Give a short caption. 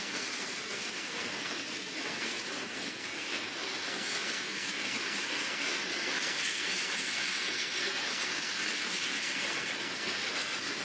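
A CSX freight train's cars rolling past at steady speed: a continuous rumble of steel wheels on rail with rapid clickety-clack over the rail joints.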